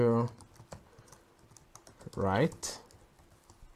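Computer keyboard keys clicking faintly as code is typed, scattered keystrokes between two short bits of a man's voice.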